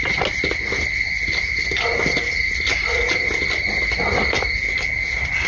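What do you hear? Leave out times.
Rottweiler mother licking her newborn puppy: soft wet licking clicks at irregular intervals, with a few faint short squeaks, over a steady high-pitched whine.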